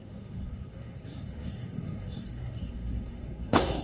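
A loud clatter of hard objects knocking together, as of metal tools handled in a box, in two clashes about half a second apart near the end. Faint short high chirps come before it.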